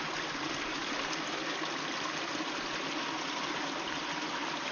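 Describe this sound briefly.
River water running steadily.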